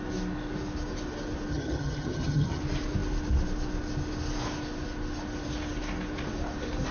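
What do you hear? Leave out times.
Felt-tip marker strokes rubbing and scratching on drawing paper over a steady low hum.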